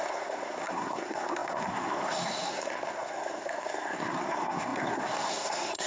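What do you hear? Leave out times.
Scuba regulator breathing heard underwater.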